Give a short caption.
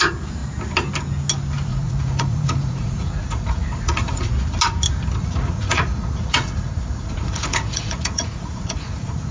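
Scattered sharp metallic clicks and clinks of a hand wrench on a bolt and a steel cable bracket at an automatic transmission's shift linkage, coming at irregular moments over a low steady hum.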